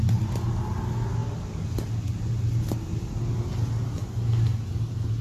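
A steady low mechanical hum, with a few faint clicks.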